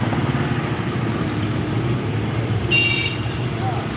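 Car cabin noise while driving: a steady low rumble of engine and road. A brief high-pitched tone sounds about three seconds in.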